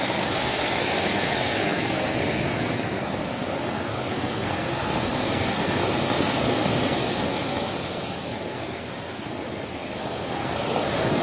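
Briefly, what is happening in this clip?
Storm surf breaking on a pebble beach: a steady rush of churning water that swells and eases in slow surges as each set of waves breaks and washes up the shore, about four surges over the stretch.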